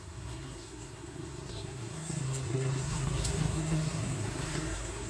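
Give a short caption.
A motor vehicle passing by.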